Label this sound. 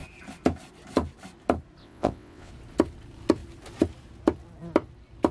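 chopping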